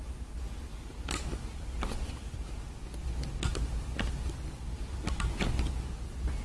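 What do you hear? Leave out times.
Handling noise: about eight sharp, scattered clicks at irregular intervals over a low steady hum.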